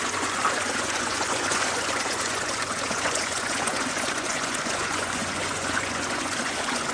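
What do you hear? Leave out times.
Shallow rocky creek trickling and splashing over stones, growing steadily louder.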